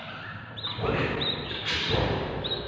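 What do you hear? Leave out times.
Budgerigar chicks, about ten days old, calling in the nest box: a steady run of short, harsh chirps, one after another, the hunger calls of nestlings begging to be fed. A few louder, deeper sounds break in.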